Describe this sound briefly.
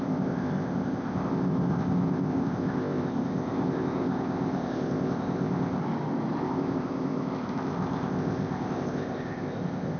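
A field of BriSCA F1 stock cars racing, their V8 engines running together in a loud, continuous drone.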